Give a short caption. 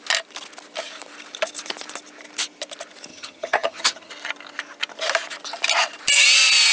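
DeWalt sliding compound miter saw cutting a timber knee brace.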